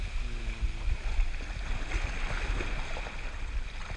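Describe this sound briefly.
Shallow surf washing up the sand and sloshing close by, with a steady low rumble underneath.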